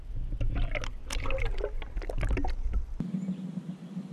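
Water splashing and sloshing, a quick run of sharp splashes over a low rumble for about three seconds that stops suddenly.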